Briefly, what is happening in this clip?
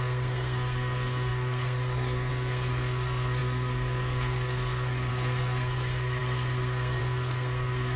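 Steady electric motor hum with several constant overtones, over a continuous hiss of moving water, without change throughout.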